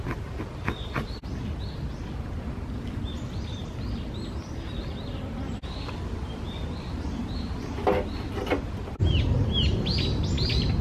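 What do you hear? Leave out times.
Small birds chirping repeatedly in the woodland, with a knife working kindling sticks.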